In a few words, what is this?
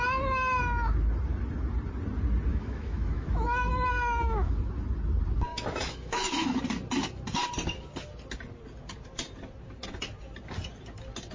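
cat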